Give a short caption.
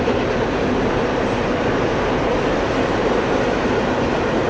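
Double-stack intermodal container freight train rolling past, a steady rumble of steel wheels on the rails that holds without a break as the well cars go by.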